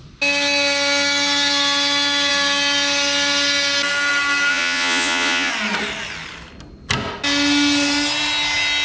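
Bosch random orbital sander running on plywood, switched off about four and a half seconds in and coasting down with a falling pitch. It is started again a couple of seconds later and winds down once more near the end.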